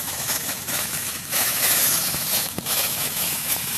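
Plastic bag crinkling and rustling as it is handled, with a few light clicks.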